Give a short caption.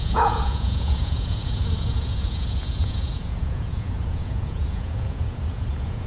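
Summer outdoor ambience.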